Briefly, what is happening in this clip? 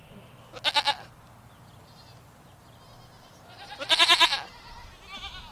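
Goats bleating: about nine separate calls, some in quick pairs, over a faint steady background hiss.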